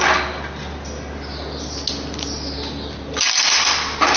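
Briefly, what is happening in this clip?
Plastic and stainless-steel bowls and trays being set down one by one on a stack, clinking and clattering in short separate knocks.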